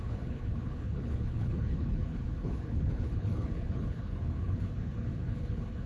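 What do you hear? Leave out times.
Interior of a Metra Electric Highliner electric multiple-unit car under way.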